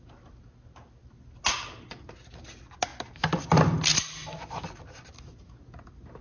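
Sig P365 striker-fired pistol dry-fired under a trigger pull gauge: one sharp click as the trigger breaks and the striker falls, about one and a half seconds in. About three seconds in comes a cluster of metallic clacks and rattles as the slide is racked by hand to reset the striker.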